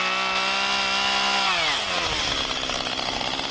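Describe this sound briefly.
Stihl MS 181 two-stroke chainsaw cutting into a felled ash log.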